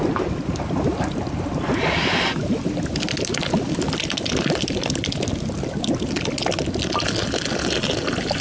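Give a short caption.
A pot of turkey broth simmering, full of small bubbling crackles, while a thin red chile-tomato sauce is poured into it.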